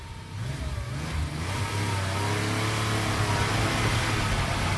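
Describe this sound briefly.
A car engine revving: its pitch rises and falls a few times.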